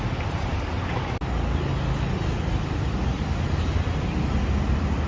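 Steady sizzle of battered potato wedges deep-frying in large woks of hot oil, over a low rumbling hum and the hubbub of a busy market.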